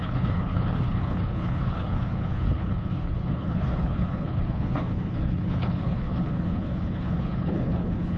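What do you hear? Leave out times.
Diesel engine of a backhoe loader running steadily while its boom holds and lifts a load.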